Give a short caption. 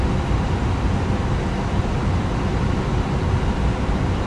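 Steady rushing cockpit noise of a Boeing 767-300 rolling slowly up to its gate.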